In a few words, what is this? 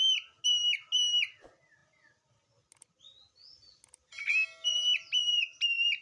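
magpie-robin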